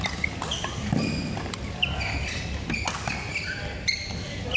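Badminton hall sounds: court shoes squeaking on the court mat and a few sharp racket hits on shuttlecocks from play on the surrounding courts.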